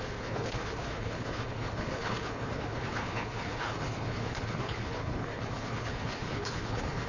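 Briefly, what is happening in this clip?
Restaurant kitchen ambience.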